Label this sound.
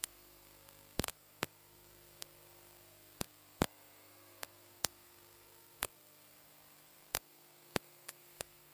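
electrical hum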